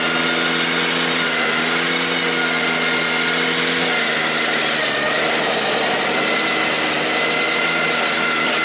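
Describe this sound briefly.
Ventrac 4520Z tractor's engine running under load while its KC180 stump grinder cuts into a stump. The engine note holds steady but sags in pitch a few times as the cutter bites.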